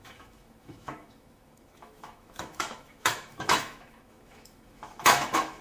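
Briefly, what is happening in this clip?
Metal clinks and knocks as a hand-held stovetop sandwich toaster is clamped shut over a sandwich and handled on a steel plate.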